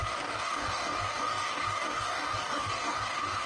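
Wheel Horse C161 lawn tractor engine turned over by its electric starter without catching: a steady starter whine with an even chugging of compression strokes about five times a second. The fuel line is pulled off to test the fuel pump, and no fuel comes out, a sign of a clogged line or filter.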